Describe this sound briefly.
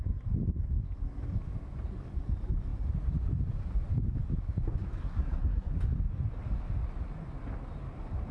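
Roadside traffic: a motor vehicle goes by.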